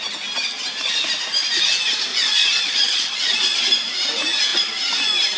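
Baby monkey squealing: a rapid, continuous run of short, high-pitched squeals.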